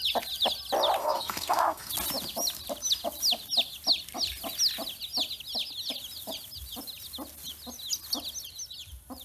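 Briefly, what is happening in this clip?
A brood of newly hatched chicks peeping nonstop in rapid, high chirps. A hen clucks low underneath.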